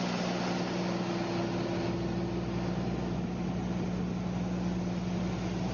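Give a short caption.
Cummins diesel engine of a Doosan 9/300 trailer-mounted air compressor running steadily, with a loud, even low drone.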